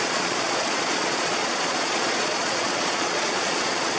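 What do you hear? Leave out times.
Fast, muddy mountain stream rushing over rocks: a steady, unbroken wash of water noise.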